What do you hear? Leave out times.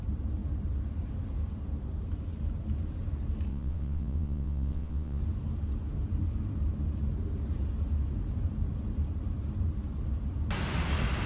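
Steady low rumble of a car's road and engine noise heard inside the cabin while driving.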